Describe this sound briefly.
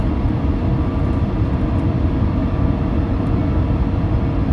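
Steady cabin noise inside an Airbus A350-900 on final approach with the landing gear down: a low, even rumble of airflow and its Rolls-Royce Trent XWB engines at approach power.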